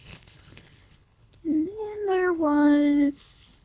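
A woman's voice holds a long wordless hum for almost two seconds. It rises and falls in pitch, then settles on a steady lower note, after a faint crinkling of plastic packaging.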